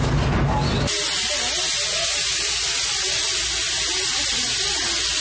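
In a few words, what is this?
hiss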